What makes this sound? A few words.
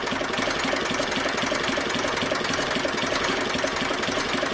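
tractor engine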